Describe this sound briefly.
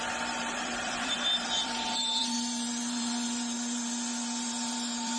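9015 wood CNC router's spindle running at speed with a steady whine as its bit cuts a shape into a wooden board.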